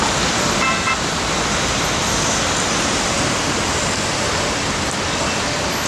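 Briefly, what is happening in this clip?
Steady city traffic noise from the street below.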